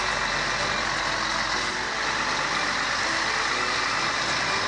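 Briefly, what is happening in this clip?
Heavy tree-spade truck's diesel engine running.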